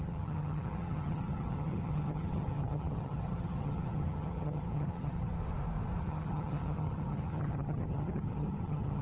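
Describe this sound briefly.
Steady, loud rush of wind buffeting the microphone, with tyre hum on asphalt, from a bicycle descending a mountain road at speed.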